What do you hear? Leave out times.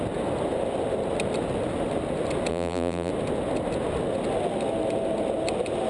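Loud, steady wind noise from the airflow of a tandem paraglider flight buffeting the action camera's microphone.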